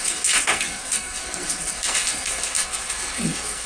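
Thin flatbread batter sizzling in a hot frying pan, with a faint hiss and small irregular crackles.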